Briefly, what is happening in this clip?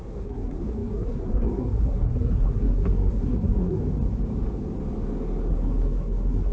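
Car cabin noise picked up by a dash cam.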